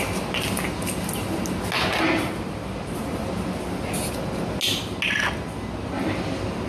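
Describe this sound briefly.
Scattered sharp clicks and light knocks from handling a glass spice jar and its plastic cap: the cap twisted and set down on the counter, the jar shaken over the bowl.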